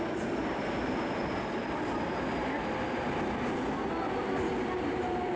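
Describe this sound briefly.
Yokohama Municipal Subway 3000A-series train heard from inside the car, running with a steady rumble and motor hum.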